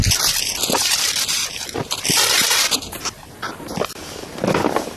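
Clear plastic shrink wrap crinkling and rustling as it is pulled off a large cardboard box, loudest about two and a half seconds in, then quieter handling of the box.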